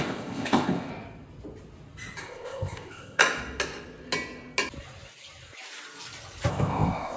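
Steel ladle stirring and clanking against an aluminium cooking pot of boiling vegetables, with several sharp metallic knocks and short ringing in the middle. A short pitched voice comes in near the end.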